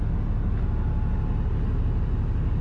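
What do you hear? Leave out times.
Fishing boat's engine running steadily while underway.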